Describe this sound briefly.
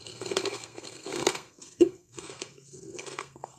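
Close-up crunching and chewing of a hard, translucent round treat, bite after bite in quick short crunches.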